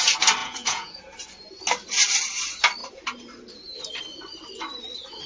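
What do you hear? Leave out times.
Caged fancy pigeons cooing, a low, wavering sound that comes and goes. Many short, high chirps repeat throughout, and there are scattered sharp knocks.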